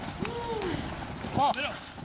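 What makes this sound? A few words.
players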